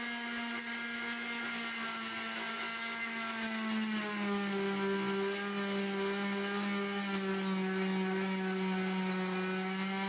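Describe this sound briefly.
Oscillating multi-tool running steadily as its blade cuts into a thick slice of log, a loud buzzing hum.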